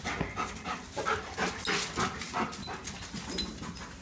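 A dog panting in quick, uneven breaths.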